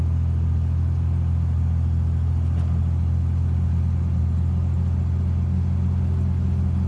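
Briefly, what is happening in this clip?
Old Jeep's engine running steadily at cruising speed, a low, even drone with road and wind noise over it.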